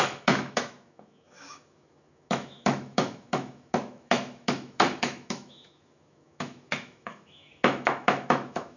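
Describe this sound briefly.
Large kitchen knife striking a plastic cutting board.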